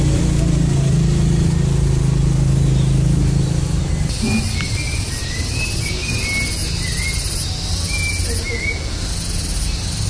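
Outdoor background: a vehicle's low rumble fades out about four and a half seconds in, after which insects buzz steadily and a run of short, high chirps sounds for a few seconds.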